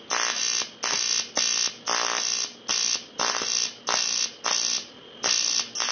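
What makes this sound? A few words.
welding arc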